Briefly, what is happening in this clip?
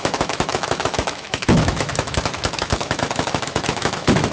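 Batteria sanseverese: long chains of firecrackers laid on the ground going off in a dense, unbroken rattle of rapid bangs.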